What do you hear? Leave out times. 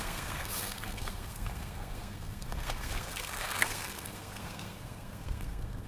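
Water running and trickling, over a low steady hum.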